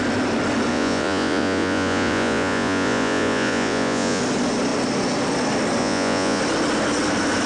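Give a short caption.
Heavy diesel engines of a Cat 992C wheel loader and a Cat 777 haul truck running steadily under work.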